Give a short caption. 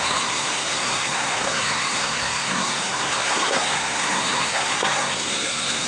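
Shallow rocky stream running and trickling over stones.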